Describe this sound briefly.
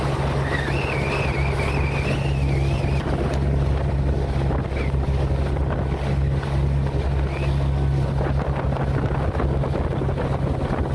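Outboard motor on a small open boat running steadily at speed, a constant low drone, with wind noise on the microphone.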